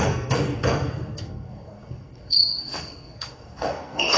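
A basketball bounced on a hardwood gym floor several times, about two or three bounces a second, then a sharper, louder bang about two and a half seconds in, with a short high squeak of sneakers on the court and a few more thuds after it.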